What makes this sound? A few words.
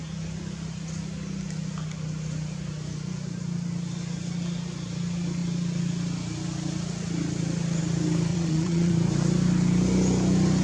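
vehicle engine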